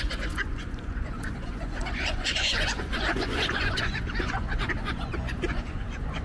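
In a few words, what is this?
ducks and geese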